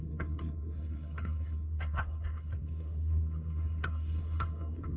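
Scattered light clicks and scrapes of a spin-on oil filter being threaded onto its mount by a gloved hand, over a steady low hum.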